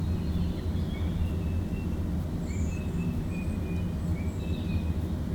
Bird Table, Cloughinnea Road, Forkhill, South Armagh. World Listening Day. WLD